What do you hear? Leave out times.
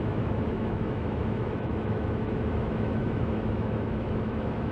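Steady road and wind noise inside a car's cabin at motorway speed.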